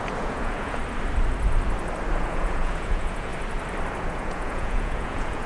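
Ocean surf rushing steadily, with a deep rumble underneath that swells and fades unevenly.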